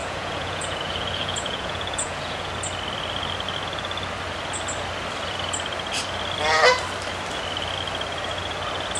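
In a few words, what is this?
goose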